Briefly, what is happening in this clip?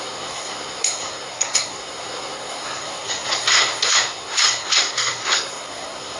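Scattered metal clicks and knocks from a counterweight and its counterweight rod being handled on a telescope's German equatorial mount.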